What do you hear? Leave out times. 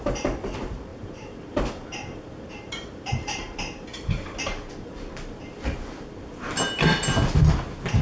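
Spoon clinking and scraping against a glass bowl in scattered light clinks.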